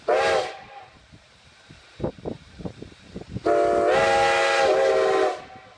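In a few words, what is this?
steam whistle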